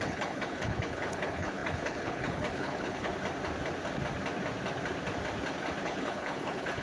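Water boiling in a stainless steel steamer pot under a glass lid, steaming dhokla batter: a steady bubbling hiss of steam with fine, fast, irregular ticking.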